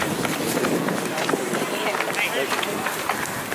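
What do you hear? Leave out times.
Several spectators' voices calling out and cheering on runners during a track race, with scattered short clicks.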